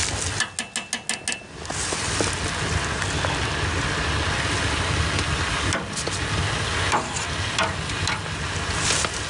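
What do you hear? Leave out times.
Sap boiling hard in a stainless steel evaporator pan over a wood fire, a steady rushing noise.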